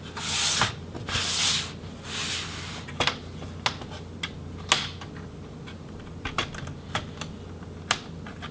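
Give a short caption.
Plastic snap clips of a Toshiba Satellite L50D's bottom case clicking loose one after another as the case is pried away from the palm rest. The clicks come at irregular intervals, with a few short scraping rubs of plastic on plastic.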